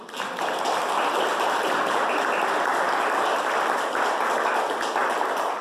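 A room of people applauding: steady clapping that swells up about half a second in and dies away near the end.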